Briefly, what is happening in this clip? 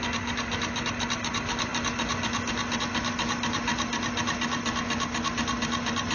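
Manual lathe spinning at 250 RPM while a polished carbide insert takes a facing pass across the rear mounting face of a cast aluminium water pump housing. A steady machine drone with a constant hum throughout.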